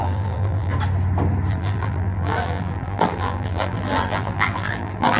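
A dirt bike being lifted and set onto a metal hitch-mounted carrier: scattered small knocks and rubbing, a sharp knock a little past halfway, and a louder clunk near the end as the bike settles on the rack. A steady low hum runs underneath.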